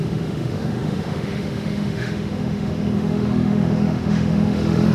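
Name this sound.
vehicle engine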